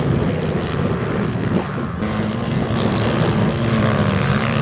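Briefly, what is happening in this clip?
A pack of motocross bikes' engines revving hard together.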